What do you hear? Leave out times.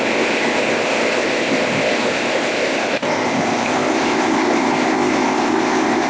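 Shallow mountain stream rushing over rocky rapids.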